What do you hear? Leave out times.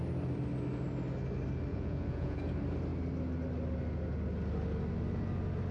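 Detroit Diesel Series 50 four-cylinder diesel in a 1999 New Flyer D40LF bus, heard from inside the moving bus.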